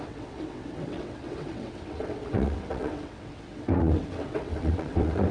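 Dishes being washed by hand in a stainless-steel sink: handling noise with several dull knocks, the loudest about four seconds in.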